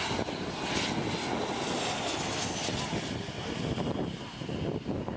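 Hawker 800XP business jet's twin Honeywell TFE731 turbofans at approach power as it passes low overhead and comes in to land, a loud steady jet rush.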